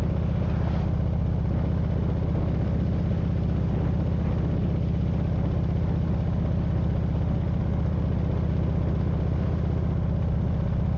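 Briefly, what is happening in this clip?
Motorcycle engine running steadily while the bike is ridden at an even pace.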